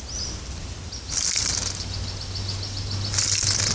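Masked water-tyrant bathing in a stone birdbath, beating its wings in the water: two short bursts of splashing about two seconds apart.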